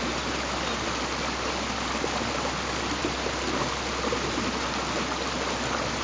Soundscapes > Nature
20250519 12h46 Albi - Lechappee vert - Concrete cubes (near cemetery level)
Subject : Date : 2025 05/May 19 around 13h Location : Albi 81000 Tarn Occitanie France Weather : Hardware : Zoom H2n on a "gooseneck/clamp" combo for action cams. Processing : Trim and normalised.